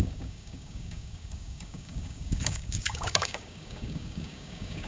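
Wind rumbling on the microphone beside a kayak, with a knock at the start and a quick run of splashes and knocks about halfway through as a caught fish is let back into the water.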